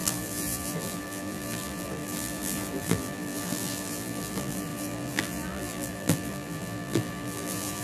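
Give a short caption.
Spoon stirring thick semolina halwa in a microwave bowl, the soft scraping broken by about six sharp knocks of the spoon against the bowl. Under it runs a steady electrical hum.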